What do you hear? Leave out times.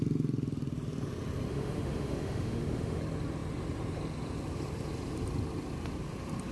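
Motor vehicle engines running in slow, stalled traffic, with motorcycles passing close by.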